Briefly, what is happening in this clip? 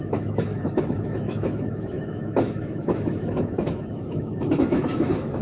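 GE U20C diesel-electric locomotive running as it pulls a train, a steady low engine hum with the wheels clicking irregularly over rail joints and points.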